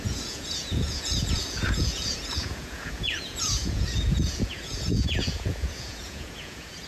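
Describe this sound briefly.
Several birds calling: quick repeated high chirps and short downward-sweeping whistles.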